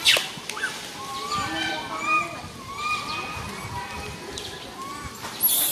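Baby macaque crying, a string of short, high, arching calls, the distress cry of an infant left alone and calling for its mother. There is a sharp crackle shortly after the start and another near the end.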